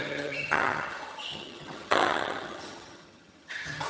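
Table tennis ball being struck by bats and bouncing on the table during a rally, a few sharp pings ringing on in the reverberant hall, the loudest about two seconds in.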